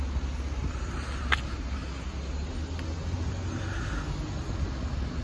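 Low, steady rumble of road vehicles idling and running at a level crossing, with one sharp click about a second in.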